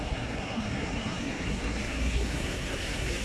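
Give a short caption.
Street traffic: a steady vehicle rumble.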